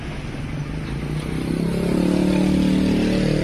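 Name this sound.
motorcycle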